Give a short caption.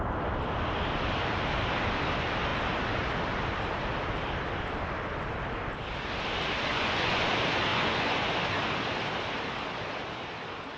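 Surf washing in.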